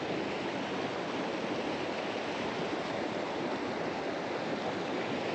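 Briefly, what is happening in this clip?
River rapids rushing steadily over rocks: a constant wash of white water.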